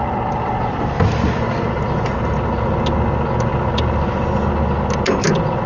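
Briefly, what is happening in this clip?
Steady hum and hiss with a few faint scattered clicks.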